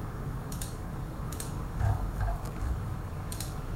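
Several faint computer mouse clicks, a second or so apart, as sketch lines are selected one by one.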